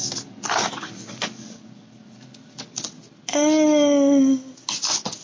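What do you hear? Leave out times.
Pages of a hardcover picture book being handled and fumbled while a page is turned, giving scattered rustles and clicks.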